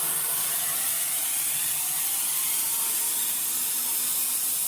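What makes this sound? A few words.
bandsaw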